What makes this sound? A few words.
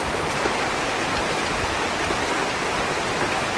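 frying oil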